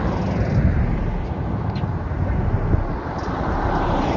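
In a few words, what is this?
wind noise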